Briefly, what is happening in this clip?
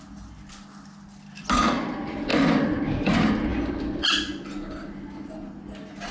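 Lovebirds chirping with short, high calls now and then.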